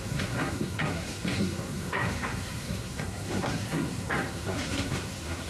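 A string of light, irregular knocks and clicks as gear is handled against a wooden barn wall to take down a small riding whip, the sharpest about two and four seconds in.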